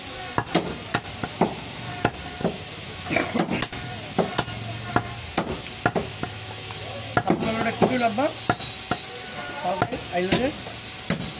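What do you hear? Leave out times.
Heavy curved butcher's knife chopping goat mutton into pieces on a wooden stump chopping block.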